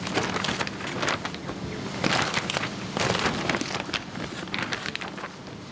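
Wrapping paper rustling and crinkling as a present is wrapped by hand, in a run of crackling bursts, loudest about two and three seconds in.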